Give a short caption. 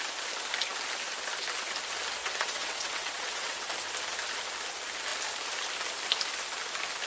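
Steady rain falling: an even hiss with a few faint isolated drop ticks.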